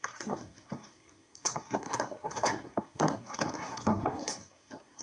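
Hands handling a small plastic toy and its packaging: irregular clicks, taps and rustles, with sharper knocks about three and four seconds in.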